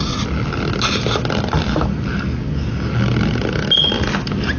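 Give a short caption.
A metal spoon scraping and pressing through powdered starch in a glass bowl, with a few crisp clicks and crunches as it digs out clumps.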